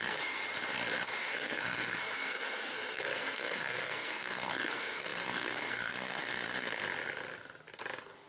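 Siemens electric hand mixer running steadily, its twin beaters whisking raw eggs in a bowl, with a thin high motor whine over the whirr. The sound falls away sharply shortly before the end.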